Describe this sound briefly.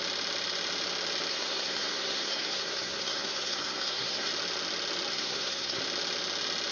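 Film projector running steadily, its motor and shutter mechanism making an even whirring clatter.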